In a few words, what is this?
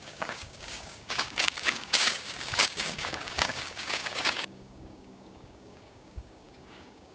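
footsteps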